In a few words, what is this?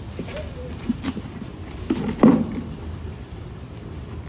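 knock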